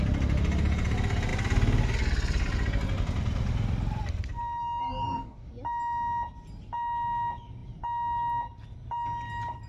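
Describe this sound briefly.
Motorcycles and other road traffic pass over a railway level crossing.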